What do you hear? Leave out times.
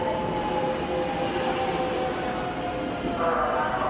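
Kobe Municipal Subway 1000 series train arriving at a platform and braking.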